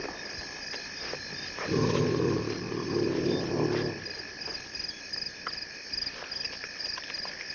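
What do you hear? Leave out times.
A night insect chorus of steady, high trilling, with two rough animal growls.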